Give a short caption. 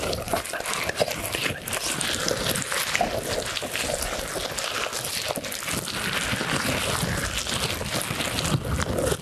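A beaded squishy ball with rubbery tendrils squeezed and rubbed in both hands close to a microphone: a continuous crackly rustling and rubbing with no pause.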